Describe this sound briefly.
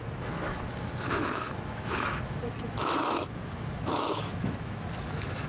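Noodle soup being slurped: about eight short slurps in two runs.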